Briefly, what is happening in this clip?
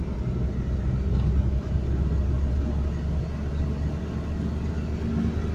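Road noise and engine hum inside a moving car.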